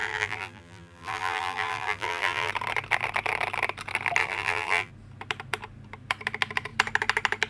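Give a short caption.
Typing on a Tokyo60 60% mechanical keyboard with Alpaca linear switches and high-profile MT3 keycaps.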